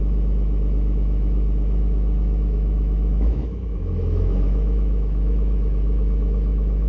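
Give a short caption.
Cummins diesel engine idling steadily just after a cold start in deep cold.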